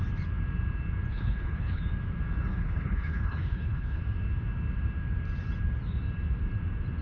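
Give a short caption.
Steady low rumble, like wind buffeting the microphone, with a faint steady high whine and several short hissing bursts.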